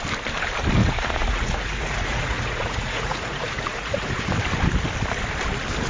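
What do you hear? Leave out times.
Wind buffeting the microphone in uneven low gusts, over a steady rush of water along the hull of a canoe under sail.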